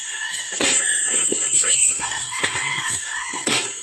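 A rooster crowing over a steady high insect drone, with a few sharp knocks about a second in and near the end.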